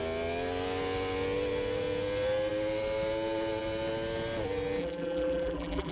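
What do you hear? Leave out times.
Yamaha YZF-R1 sport bike's inline-four engine under load, heard on board over wind noise.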